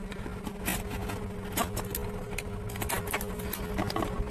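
Cardboard smartphone box being handled and opened: scattered light clicks and scrapes of the packaging, over a steady low hum.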